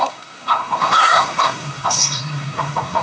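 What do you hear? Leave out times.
Domestic chickens clucking in a rapid, steady chatter, with a few higher calls mixed in.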